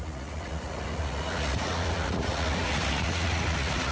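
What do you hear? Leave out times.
Electric multiple-unit passenger train approaching and passing close by.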